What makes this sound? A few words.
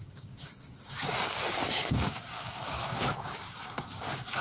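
clothing rustle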